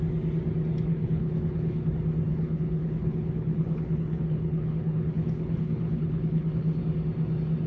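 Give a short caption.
Airbus A318's CFM56-5B jet engines running at idle during taxi, heard from inside the cabin: a steady hum with two low droning tones that do not rise.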